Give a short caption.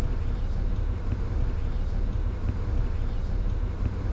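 Steady low rumble of a moving road vehicle heard from inside its cabin, with a faint steady hum running through it.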